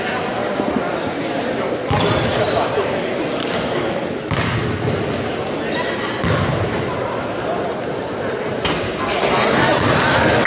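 Basketball bounced on a hardwood gym floor: a few single, sharp bounces about two seconds apart, echoing in the hall. Background voices, which grow louder near the end.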